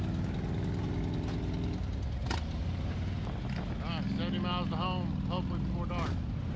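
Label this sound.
motorcycle engine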